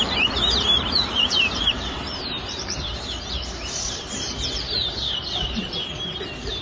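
Caged twa-twa (large-billed seed finch) singing: quick runs of high, clear whistled notes sliding up and down, one after another without a break.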